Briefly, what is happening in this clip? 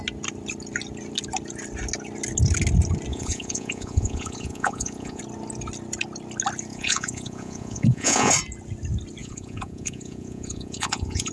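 Sea water lapping and splashing against the hull of a small outrigger boat, with irregular low thuds and a few sharp knocks.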